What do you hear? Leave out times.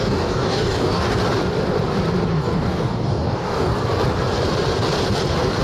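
Steady rush of flight wind on a hang glider-mounted camera's microphone, swelling and easing a little as the airflow buffets.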